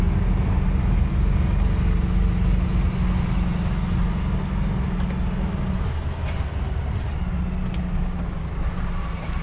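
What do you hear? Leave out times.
Heavy truck's diesel engine and road noise while driving.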